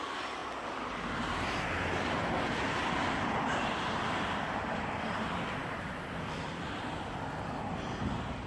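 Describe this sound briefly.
Even rushing rumble of an approaching Norfolk Southern diesel freight locomotive, mixed with wind on the microphone, swelling and fading a few times.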